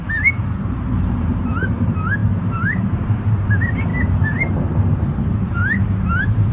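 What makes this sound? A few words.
cockatiel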